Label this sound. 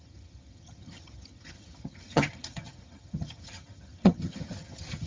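puppies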